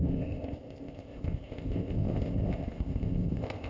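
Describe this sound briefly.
Mountain bike descending a rough dirt trail, heard from a helmet-mounted camera: a low rumble of tyres and wind on the microphone.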